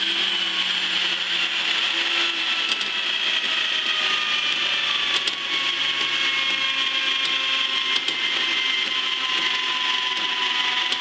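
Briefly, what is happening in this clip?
Portable bandsaw with a 3/4-inch, 18-tooth blade running at slow speed and cutting 1018 mild steel plate: a steady motor-and-blade whine with sawing on the metal.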